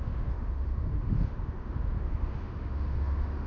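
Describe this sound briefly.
Low, steady outdoor rumble with a few faint clicks.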